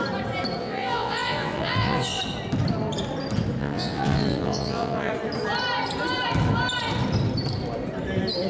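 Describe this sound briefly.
Basketball game in a gymnasium: a ball dribbling and bouncing on the hardwood court under many voices calling and shouting, all echoing in the large hall.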